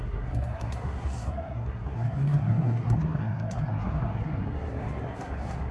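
Light metallic clicks and clinks of hand tools working on a spark plug, over a steady low rumble.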